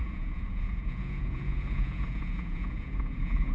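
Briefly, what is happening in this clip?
Car engine driven hard on an autocross run, its pitch rising and falling repeatedly as the driver accelerates and lifts between cones. Wind noise runs underneath.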